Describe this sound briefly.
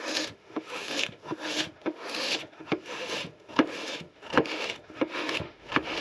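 Chef's knife slicing through sweet potato and knocking on a wooden cutting board.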